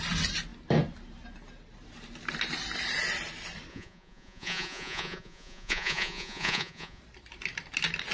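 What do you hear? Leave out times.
Small plastic doll figures handled and set down in a bowl and on a table.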